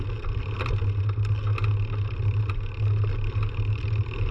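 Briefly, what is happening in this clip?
Mountain bike riding along a dirt trail, heard close to the front tyre: a loud, steady rumble of tyre on dirt and gravel, with frequent small clicks and knocks from the bike.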